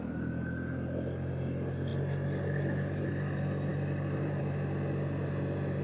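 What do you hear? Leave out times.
2007 Vespa LXV 150 scooter's 150cc engine running at a steady cruising pace while riding, heard from the rider's position.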